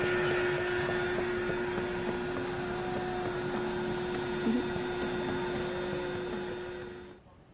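Electric air pump inflating an air mattress, running with a steady hum, cutting off near the end.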